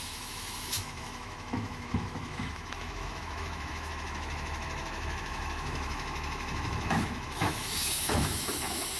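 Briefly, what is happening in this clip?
Side-loader recycling truck running.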